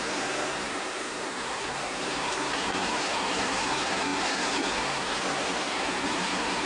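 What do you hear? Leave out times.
Sea surf washing on a rocky shore: an even, steady hiss with no breaks or distinct impacts.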